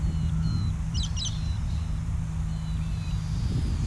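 Low rumble of wind on the microphone under a steady low hum that stops near the end, with a quick run of bird chirps a little over a second in.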